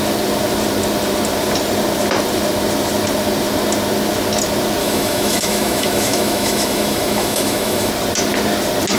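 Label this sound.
nuts and screws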